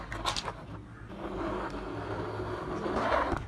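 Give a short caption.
Sharp plastic clicks from a toy excavator among plastic building blocks.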